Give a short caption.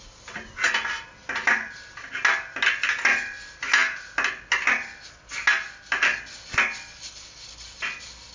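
Irregular metal-on-metal clinking and clanking from the steel fittings of a tilt-down pole being worked on, each knock ringing briefly.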